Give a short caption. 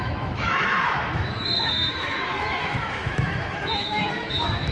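Gym court sounds: athletic shoes squeaking on the hardwood floor again and again, a few sharp smacks of a volleyball, over the chatter of players and spectators in the echoing hall.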